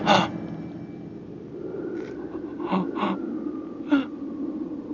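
A man's short, sharp gasping breaths, about five in a row, over a faint steady low hum.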